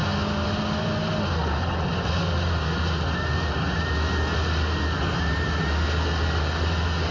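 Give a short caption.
Dirt-track race car engines running at racing speed: a loud, steady drone with small shifts in pitch.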